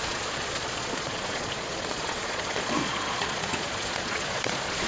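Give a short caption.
Chicken stew sizzling in a cast-iron griddle pan over a fire.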